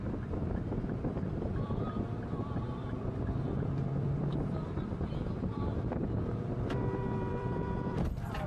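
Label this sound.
car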